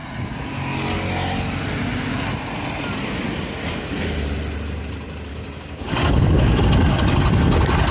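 Vehicle engines running close by on a road, a steady low engine hum under the traffic noise. About five and a half seconds in, a much louder, rough low rumble starts, then the sound cuts off abruptly.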